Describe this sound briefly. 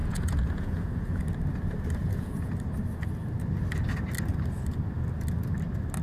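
Inside a moving coach: steady low engine and road rumble with a hum that shifts up and down in pitch, and frequent small rattles and clicks from the cabin.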